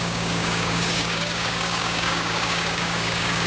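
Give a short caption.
Fire trucks' diesel engines running with a steady low drone.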